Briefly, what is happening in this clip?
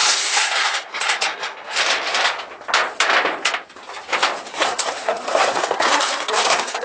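Dry wood crackling and snapping in a dense, irregular run of sharp pops.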